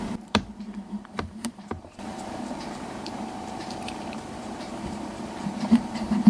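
A kitten nosing and pawing right at the microphone: soft rustling on a fleece blanket with scattered sharp clicks and knocks, the loudest near the end.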